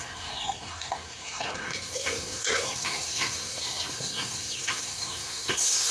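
Wet ground paste poured from a wooden mortar into hot oil and fried onions in an aluminium pot, sizzling loudly from about six seconds in. Before it, chickens peep and cluck, with small knocks and one sharp knock about two and a half seconds in.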